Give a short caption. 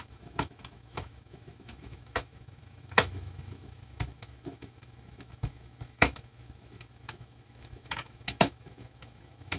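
Plastic clips of a laptop's base panel clicking and snapping as the panel is pried loose around its edges.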